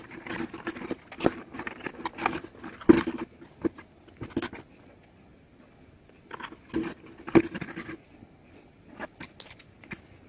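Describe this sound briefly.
Thin wooden pieces of a 3D puzzle house being handled and pressed together by hand.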